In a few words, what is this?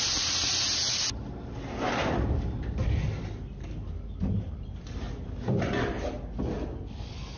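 spray gun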